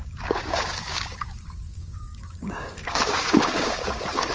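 A hooked redfish thrashing and splashing at the water's surface while being played on rod and line, in two bouts of splashing with a short lull in the middle.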